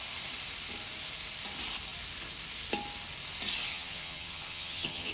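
Chopped walnuts sizzling as they fry in ghee in a large wok, with a steady hiss. A perforated metal skimmer stirs them, scraping and clinking briefly against the pan a few times.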